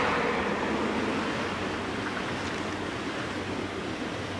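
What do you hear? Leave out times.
Two coupled ICE 3 high-speed electric trainsets passing at speed.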